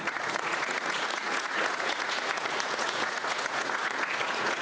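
Audience applauding, breaking out suddenly at the start as a dense, even clatter of many hands clapping.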